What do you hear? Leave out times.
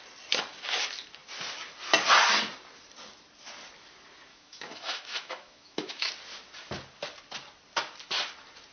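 Dry molding sand being scraped and brushed away from a freshly cast bronze pan by hand and with a small tool: irregular gritty scratches and light taps.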